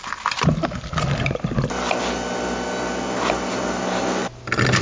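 Water running and splashing into a plastic container in a stainless kitchen sink as strawberries are rinsed. Near the end come a few quick knife taps on a wooden cutting board.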